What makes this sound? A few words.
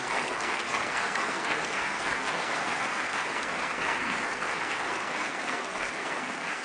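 applause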